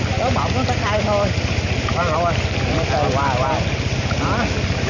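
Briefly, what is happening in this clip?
A motor running steadily with a low, even pulse throughout, under distant voices calling back and forth.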